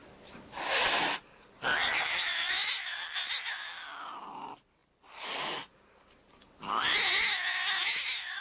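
A cat caterwauling: two long, wavering yowls, each preceded by a short harsh burst.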